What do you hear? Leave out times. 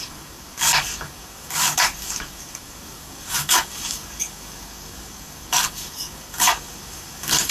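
Kitchen knife chopping an onion into small dice on a wooden cutting board.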